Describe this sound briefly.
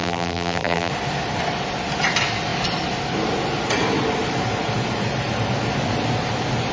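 Workshop machinery sounds.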